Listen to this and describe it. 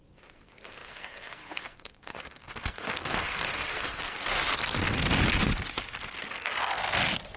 Sound effects > Objects / House appliances
baking-paper-removing
A baking paper being removed from a baking tray. Recorded with Zoom H6 and SGH-6 Shotgun mic capsule.